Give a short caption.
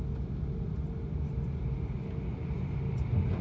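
Airliner cabin noise over the wing of an Airbus A340-500: a steady low rumble of engines and air systems.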